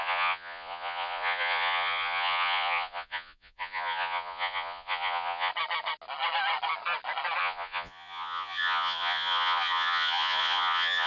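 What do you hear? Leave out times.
A large flock of snow geese calling: a dense, unbroken chorus of many overlapping high honks and yelps.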